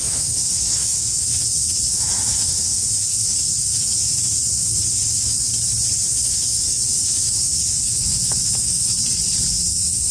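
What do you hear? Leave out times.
Steady, high-pitched shrill chorus of insects in the bush, unbroken throughout, over a faint low rumble.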